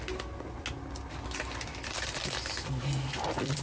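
Craft materials being handled at a desk: light rustling and crinkling with scattered small clicks, busier in the second half.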